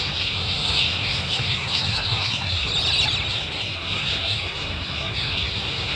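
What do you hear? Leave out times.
A large flock of birds roosting in treetops, calling all at once in a dense, continuous raucous chorus.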